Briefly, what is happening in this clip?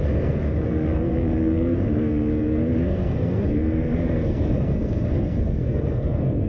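2020 KTM 250 four-stroke motocross bike's single-cylinder engine revving up and falling off again and again as the rider accelerates, shifts and rolls off around the track.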